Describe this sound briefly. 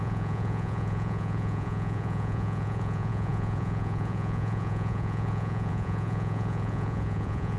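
Honda CMX1100 Rebel DCT's parallel-twin engine and exhaust at a steady highway cruise, holding an even, unchanging pitch.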